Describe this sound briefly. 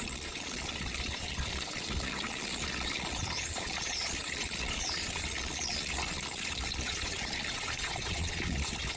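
Small garden rock waterfall: a thin stream of water trickling and splashing steadily over stone into a shallow pool, with a low rumble under it for much of the time.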